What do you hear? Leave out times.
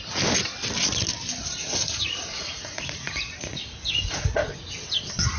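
Scattered short bird chirps, with rustling and a few sharp knocks from the phone brushing and being handled among leafy garden plants.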